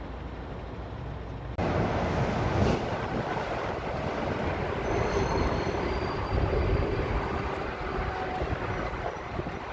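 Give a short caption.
Road traffic: a low steady rumble of vehicles at a junction.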